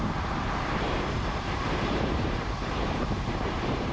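Wind rushing over the microphone of a camera on a moving 1995 Piaggio Porter minivan, a steady rush with road and engine rumble underneath.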